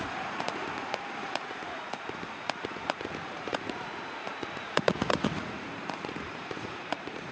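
Fireworks and firecrackers going off over a stadium crowd: scattered sharp cracks over a steady crowd noise, with a quick run of bangs a little past the middle.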